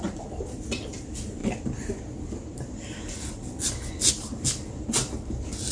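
A kitchen knife cutting and scraping an onion on a soft cutting board: a string of faint, irregular scratchy cuts.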